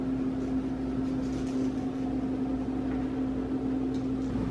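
Steady low mechanical hum with one constant tone, with a few faint soft ticks.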